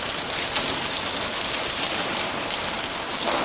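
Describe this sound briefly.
Heavy rain falling steadily.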